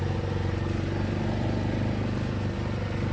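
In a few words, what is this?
UTV engine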